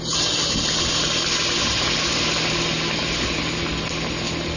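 Rava (semolina) vada deep frying in hot oil in a kadai: a steady sizzle of bubbling oil around the dough ball, starting just after it is dropped in, with faint crackles.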